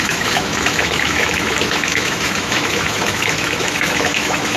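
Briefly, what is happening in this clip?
Heavy rain falling on a garden: countless drops hitting wet paving, puddles and leaves, and a stream of runoff splashing into a full container of collected rainwater.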